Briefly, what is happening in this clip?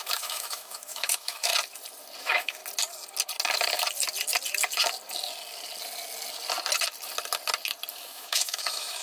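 Tap water running into a kitchen sink while stainless steel saucepans are scrubbed with a sponge. Many short clinks and knocks sound over the steady hiss of the water.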